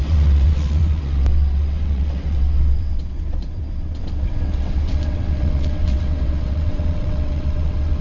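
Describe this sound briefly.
Scania OmniCity single-deck bus's rear-mounted diesel engine heard from inside the saloon while under way, a steady low drone whose note changes a few times.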